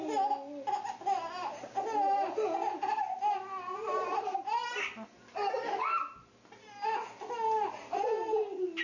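A baby girl laughing hard in quick, high-pitched bursts of giggles, with short breaks between them.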